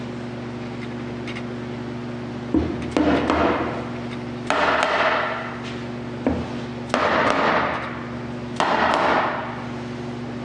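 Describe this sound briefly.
A red mallet tapping the aluminium case half of a Polaris Scrambler 1000 transmission down over its shafts, seating it on the bearings.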